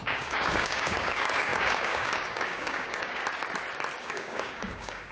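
Audience applauding: a dense patter of handclaps that fades out near the end.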